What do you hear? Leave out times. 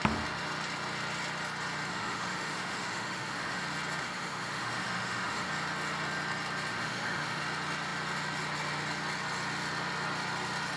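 A steady mechanical hum.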